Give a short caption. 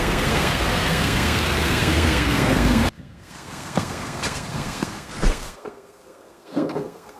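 Rain falling on a city street; a bus drives by on the wet road, with tyres hissing through the water and an engine rumble.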